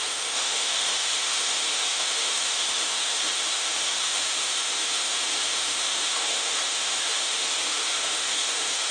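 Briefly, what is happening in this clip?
Bath tap running into a bathtub as it fills: a steady hiss of falling water that gets slowly a little quieter.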